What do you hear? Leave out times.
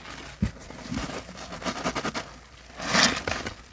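Soap-soaked sponges squeezed and kneaded by gloved hands in sudsy water: irregular squelching and crackling of foam.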